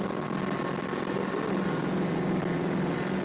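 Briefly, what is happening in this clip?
Helicopter engine and rotor noise heard inside the cabin in flight: a loud, steady drone with a constant low hum and a higher steady whine.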